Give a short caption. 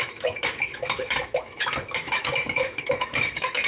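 A spoon stirring sugar into liquid in a glass mason jar, clinking rapidly against the glass.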